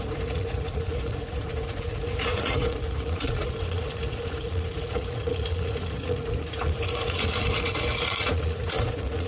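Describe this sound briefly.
Drivetrain of a Shimano Dura-Ace AX road bike turning in a stand: the chain runs with a steady whir, broken about a dozen times by sharp clacks and short rattles as the front derailleur shifts the chain between the chainrings.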